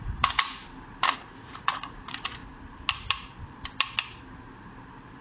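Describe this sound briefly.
Slate pencils and a slate triangle being handled and rubbed between fingers: scattered sharp clicks and scrapes of slate against slate and fingernails.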